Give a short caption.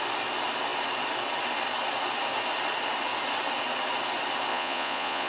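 Handheld propane-type gas torch burning with a steady, even hiss, its flame heating a steel blade to red heat for hardening.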